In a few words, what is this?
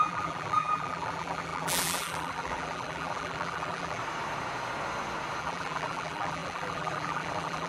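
ambulance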